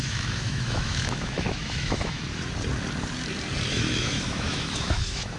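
Dirt bike engines idling while stopped; the nearest is a Yamaha YZ250X two-stroke.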